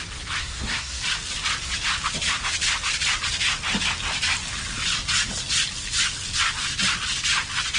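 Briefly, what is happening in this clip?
Rhythmic scrubbing of an elephant's hide during its bath: a rough scrubber is rubbed back and forth in steady, repeated strokes.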